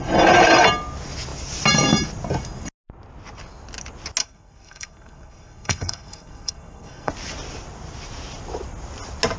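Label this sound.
hammer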